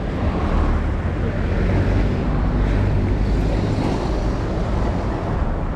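Busy street traffic: cars and a city bus driving past close by, a steady rumble with wind buffeting the microphone.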